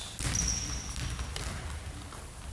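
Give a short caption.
Futsal ball being kicked and passed on a hardwood sports-hall floor: sharp thuds that echo through the large hall.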